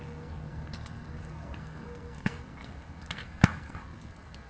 Echo in space as they made a bonfire to burn leaves and pruning waste.